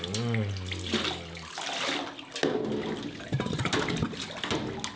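Water splashing and sloshing in a stainless steel sink as a dog standing in it is rinsed by hand, with water poured from a jug near the end. A short pitched sound rises and falls about half a second in.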